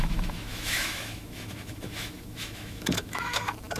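Handling rustle and low rumble inside a car cabin, then a sharp click about three seconds in followed by a short tone, as the push-button ignition is pressed to try to start a car that broke down the day before.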